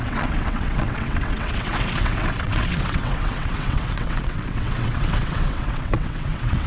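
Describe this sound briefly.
Loud wind rumble on the microphone together with bicycle tyre noise on a snow-covered road while riding.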